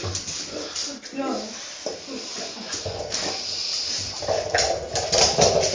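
A Dalmatian whining in short bending cries while working at a treat-dispensing toy, with scattered light clicks on a tile floor.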